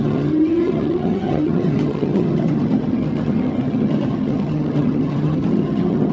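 Live band playing loud and heavily distorted: a bass guitar sustaining low notes that shift in pitch over a dense, unbroken noise of drums and amplified distortion.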